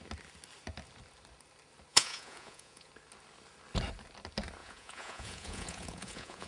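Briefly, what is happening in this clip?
A few sharp knocks or cracks.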